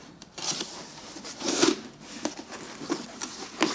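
A cardboard box being opened: a utility knife scraping through packing tape, with the cardboard flaps rubbing as they are pulled open. The sound comes as several separate rasping strokes.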